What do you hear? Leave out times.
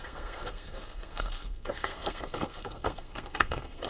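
Plastic shrink-wrap being torn and crinkled off a trading card box, with the cardboard box handled.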